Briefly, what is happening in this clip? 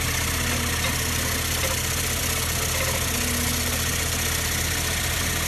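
Avant 760i compact loader's diesel engine running steadily at an unchanging speed, with a constant hiss over it.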